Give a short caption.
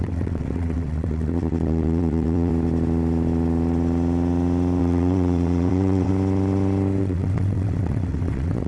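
2001 Yamaha FZS1000 Fazer's inline-four engine under way.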